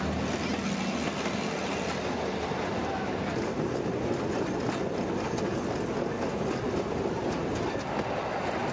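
Narrow-gauge passenger carriages running along the track, heard from aboard: a steady rolling rumble of steel wheels on the rails with the clack of wheels over rail joints.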